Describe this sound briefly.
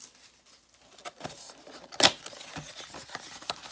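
Trading-card packaging being torn open and crinkled by hand.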